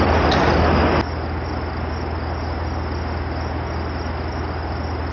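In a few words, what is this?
ambient noise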